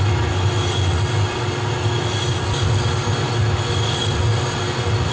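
Metal lathe running, turning a heavy steel shaft while a long boring bar cuts its bearing journal: a steady low rumble with a faint high squeal that comes back about every two seconds.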